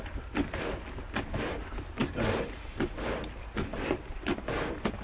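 Leather bag bellows pumped at an even pace, forcing air into a turf-capped charcoal pit furnace: faint rushes of air with a soft tick about every three-quarters of a second.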